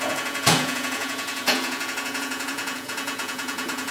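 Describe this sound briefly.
A few light metal knocks and clatters as the cake tin is handled inside the stainless steamer pot, over a steady low hum.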